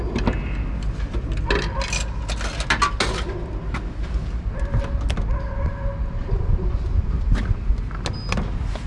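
Coins inserted one after another into a coffee vending machine's coin slot, clinking and clattering down through the coin mechanism, followed near the end by clicks of a selection button being pressed and a short high beep from the machine.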